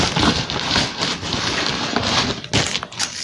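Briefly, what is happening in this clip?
Scissors cutting and tearing the packing tape on a cardboard box, with the flaps being pulled open and plastic wrap crinkling, broken up by scattered clicks and scrapes.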